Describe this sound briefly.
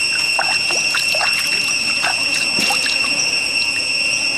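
A steady, high-pitched insect trill over a trickling stream, with scattered clicks and a few sharper knocks from a knife working raw chicken legs.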